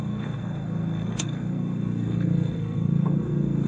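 A steady low mechanical hum, with a single sharp click about one and a half seconds in.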